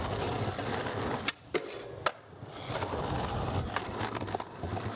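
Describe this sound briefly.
Skateboard wheels rolling over rough concrete with a steady rumble, broken by many sharp clacks from the board: tail pops, landings and the deck hitting the ground.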